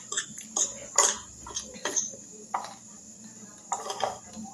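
A fork clinking and scraping against a glass bowl in a run of short knocks while someone eats, with a cluster of clinks about four seconds in.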